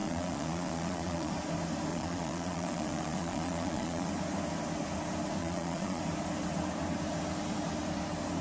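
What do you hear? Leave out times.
Spray gun hissing as it mists silvering chemicals onto a chrome-effect part, over a steady machine hum.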